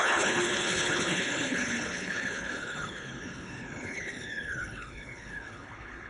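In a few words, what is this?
hand dryer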